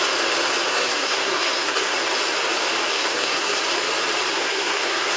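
Countertop blender running at full speed, pureeing frozen corn kernels with water: a loud, steady whirring that holds even throughout.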